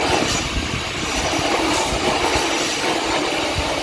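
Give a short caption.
Belt grinder running with a 1-inch small-wheel attachment, grinding the finger choil into a hardened steel-and-copper knife blade.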